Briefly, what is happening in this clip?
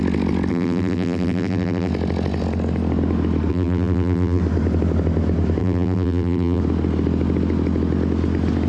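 Engine running steadily with a constant low hum.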